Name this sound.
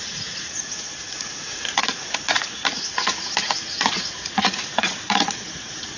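outdoor ambience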